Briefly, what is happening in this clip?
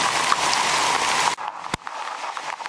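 Steady rain and rushing water, changing abruptly several times as short storm shots cut from one to the next.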